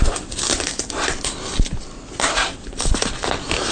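Cardboard product box being handled and shifted on a tabletop: a series of scattered light clicks and taps with faint rustling between them.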